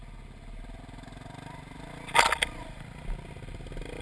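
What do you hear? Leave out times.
Off-road dirt bike engine running under changing throttle on a rough trail, heard from the rider's helmet, its pitch rising and falling.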